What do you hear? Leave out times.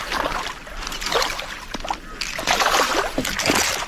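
Water sloshing and splashing around a small fibreglass boat, in uneven swishes.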